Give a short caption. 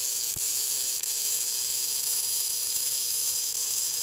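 MIG welding arc burning steadily as the torch lays a continuous bead on steel plate with the wire feeding.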